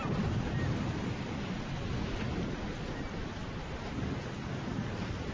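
Steady rushing water noise, with a couple of short falling high-pitched calls right at the start.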